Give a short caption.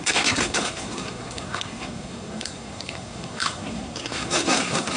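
Close-up chewing and crunching of Jiffy Pop butter-flavoured stovetop popcorn, eaten by the handful.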